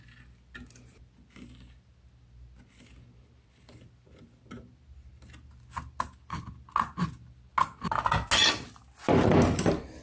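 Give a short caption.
Thin aluminium sheet metal being handled on a wooden workbench.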